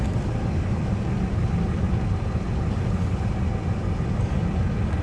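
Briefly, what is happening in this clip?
Steady, deep roar of a large, violent EF5 wedge tornado.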